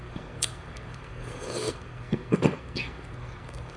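Scattered quiet breath and mouth sounds from a person close to the microphone: a sharp click about half a second in, a breathy swell a little later, and a few short puffs near the middle. The puffs come just before a fit of coughing, as if from catching her breath.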